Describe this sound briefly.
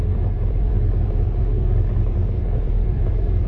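Steady low rumble of a car being driven, engine and road noise running evenly.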